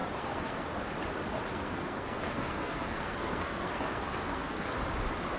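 Steady rush of a shallow mountain river flowing over stones and pebbles.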